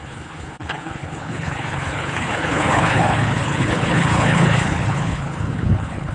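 Oil sizzling in a wok as battered banana fritters deep-fry. A louder rushing noise with a low hum swells up in the middle and fades away.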